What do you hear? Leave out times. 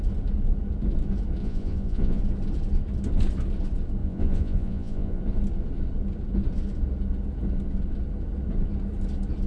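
Interior running noise of a KiHa 182-500 series diesel railcar at about 75–85 km/h, heard from a passenger seat: a steady low rumble of wheels on rail with a constant hum, and a few light clicks. The train is coasting downhill, so its DML30HSJ twelve-cylinder diesel engine is not pulling.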